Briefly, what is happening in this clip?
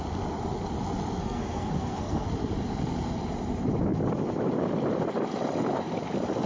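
Kubota V2403 turbo four-cylinder diesel on a ride-on paddy tiller, running steadily as the machine tills wet rice-field soil, with wind noise on the microphone.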